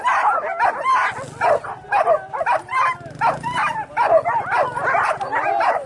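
Excited dogs yelping and barking in a rapid, unbroken string of short high-pitched yelps, typical of coursing dogs worked up by a chase.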